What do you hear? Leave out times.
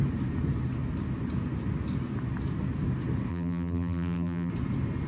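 Steady low rumble of a commercial kitchen, with light, irregular taps of a Chinese cleaver on a plastic cutting board as a block of firm tofu is cut into cubes.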